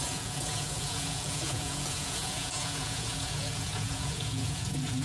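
Chicken pieces frying in a pan as they are browned, with a steady sizzle and a couple of sharp clicks.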